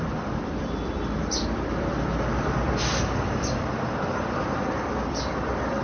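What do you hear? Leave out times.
Steady low background rumble, like distant traffic.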